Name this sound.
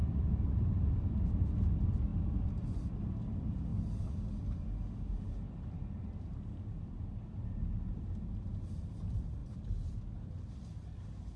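car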